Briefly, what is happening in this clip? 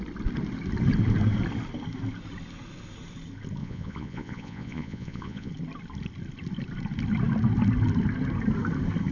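Scuba exhalation bubbles gurgling out of a regulator, heard underwater.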